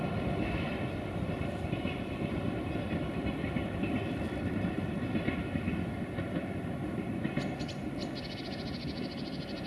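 A train rumbling past and slowly fading away, with a high, rapid ticking in the last two seconds.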